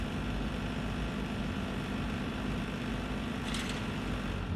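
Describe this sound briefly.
Construction machine engines running steadily, a low drone with a higher, humming layer on top.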